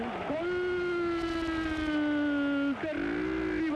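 Radio football commentator's drawn-out goal shout, "¡Gol!" stretched into long held notes. The note carried over from before ends just after the start; after a quick breath a new one is held for about two and a half seconds, drifting slightly down in pitch, then a shorter held note follows near the end.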